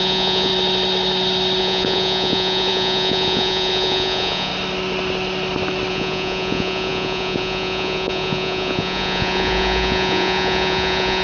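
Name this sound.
3D printer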